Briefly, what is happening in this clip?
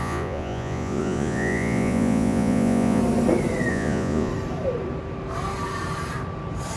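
2013 Johnford SL-500 CNC turning center running, with a steady machine hum.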